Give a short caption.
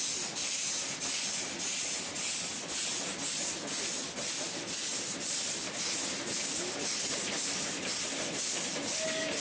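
Narrow-gauge steam locomotive getting under way with a train of open wagons: sharp exhaust chuffs with hissing steam, the beats quickening as it picks up speed.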